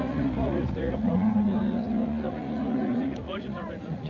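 Rally car engine running hard as the car drives away along the stage. Its note dips in pitch about a second in, holds steady again, then falls away near the end, with spectators' voices over it.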